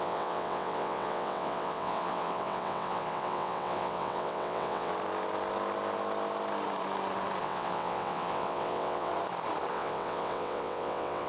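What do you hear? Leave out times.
Motorcycle engine running under way, with wind rushing past the mirror-mounted camera. The engine note holds steady.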